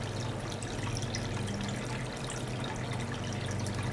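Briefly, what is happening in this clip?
Water trickling and dripping from a shower outlet into a plastic tub, with many small irregular splashes, over the steady low hum of a small liquid-circulation pump.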